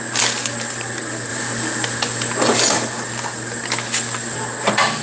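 A few light clicks and knocks of kitchen items being handled, spaced a second or so apart, over a steady low hum.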